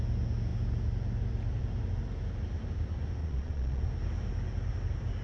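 Steady low rumble of idling engines, with a faint steady high whine above it.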